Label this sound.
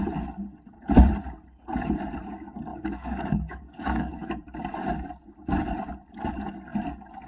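water on hull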